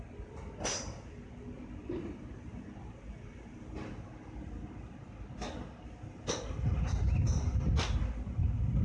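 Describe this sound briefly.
Golf club heads striking balls at a driving range: several sharp clicks.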